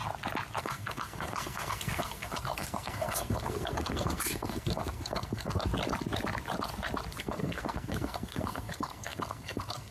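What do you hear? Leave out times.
Wet mouth sounds from a Siberian husky mother and her newborn puppy close to the microphone: a dense, irregular run of clicks, smacks and chewing.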